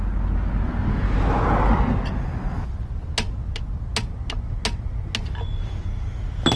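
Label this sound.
metal parts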